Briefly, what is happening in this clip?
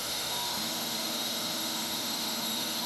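Compact router mounted as a CNC spindle, running at high speed as its bit mills a truss rod channel into a wooden guitar neck blank: a steady whine over cutting noise.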